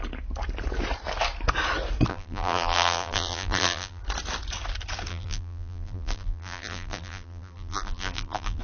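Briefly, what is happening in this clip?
Paper fast-food packaging being handled: a paper drink cup moved, a cardboard burger box opened and a paper burger wrapper crinkled. It gives many small taps and crackles.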